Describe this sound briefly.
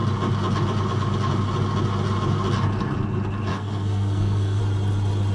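Pedestal drill press running steadily, a new twist drill bit cutting a hole through solid 20 mm steel bar stock, with a steady motor hum.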